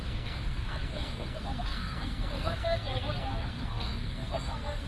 水萍塭公園, Tainan City - Old man and swing
in the Park, Old man chatting, Children play area, swing sound
Tainan City, Taiwan, 18 February 2017, 15:21